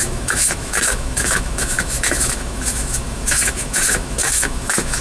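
Tarot deck being shuffled by hand in an overhand shuffle: faint, brief swishes of cards sliding off the deck, a few a second at uneven intervals.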